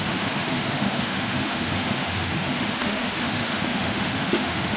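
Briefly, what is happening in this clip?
Steady rushing background noise.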